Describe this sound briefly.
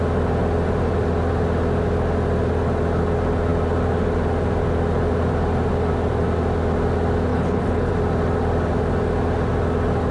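Grumman AA-5 single-engine piston aircraft's engine and propeller droning steadily at constant cruise power.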